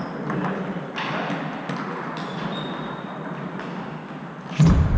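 Celluloid-type table tennis ball knocking off bats and table during a rally: a few sharp, spaced clicks over hall noise, with a louder thump near the end.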